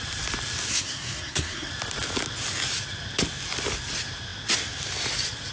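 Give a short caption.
Metal-bladed hand digging tool chopping into hard, dry earth.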